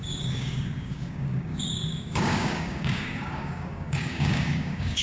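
A volleyball being hit and bouncing on a hard court floor, echoing in a large hall: a few sudden thuds, the loudest about two and a half seconds in and more around four seconds in, with a few short high squeaks between.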